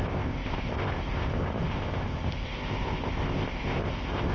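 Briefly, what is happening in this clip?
Loud, steady wind rushing and buffeting the microphone, over a low rumble, as when riding at speed.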